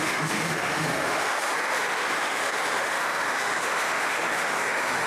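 Steady applause from a church audience and choir, many hands clapping together.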